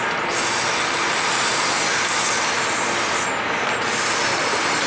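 Breath blown through a drinking straw onto wet poured acrylic paint: a steady airy hiss in two long blows, with a short pause just before the four-second mark.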